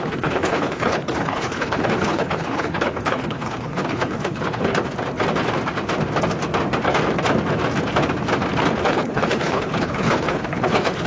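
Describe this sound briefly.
Steady rain falling, thick with the ticks of individual drops, at an even level throughout.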